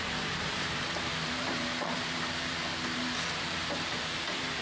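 Steady mechanical hum of workshop equipment with a few short, sharp metallic clicks of hand tools being worked on a car's front suspension.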